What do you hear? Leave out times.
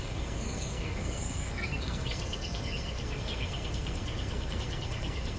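Several wild birds calling at once, with short chirps and quick trills scattered throughout, over a steady low background rumble.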